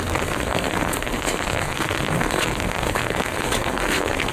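Steady crackly patter: many small, irregular ticks over an even hiss.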